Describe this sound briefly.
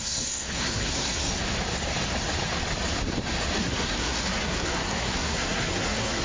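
Freight cars of a Norfolk Southern mixed freight train rolling past: a steady rumble and clatter of steel wheels on the rails.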